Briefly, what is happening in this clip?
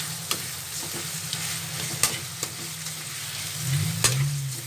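Chicken sizzling as it fries in oil with garlic and onion in a wok, with frequent sharp clicks and scrapes of a metal spoon stirring against the pan.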